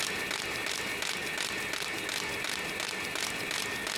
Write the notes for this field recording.
This is the sound of pages being collated on a machine at Williams Press, Berkshire, where the KNITSONIK Stranded Colourwork Sourcebook was printed.